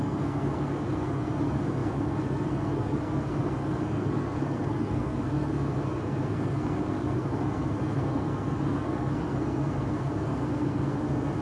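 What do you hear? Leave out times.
Boeing 757-300's turbofan engines heard inside the cabin over the wing during the climb, making a loud, steady drone with a low hum.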